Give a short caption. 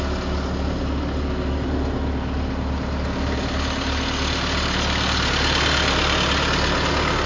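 Bandit wood chipper's engine running steadily with a loud low hum.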